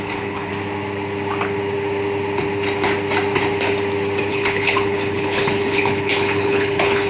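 Metal fork beating an egg with sugar and melted butter in a plastic tub: light, quick clicks and taps of the fork against the plastic, thickening about two and a half seconds in. A steady low hum runs underneath.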